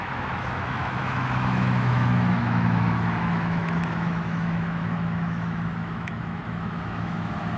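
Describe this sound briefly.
An engine running steadily, a low drone.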